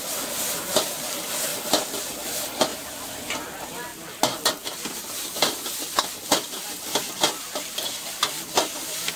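Metal wok ladle clanking and scraping against a wok, with sharp knocks about every half second to a second, while rice noodles sizzle steadily as they are stir-fried.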